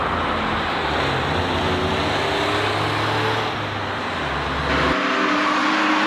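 Cars driving past on a race track, engines running over steady road and tyre noise. The sound changes abruptly about four and a half seconds in, with the deep engine sound cutting out and a different engine note taking over.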